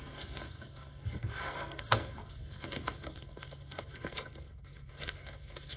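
A sheet of paper being folded and creased by hand, a run of crisp rustles with two sharper crackles about one and two seconds in.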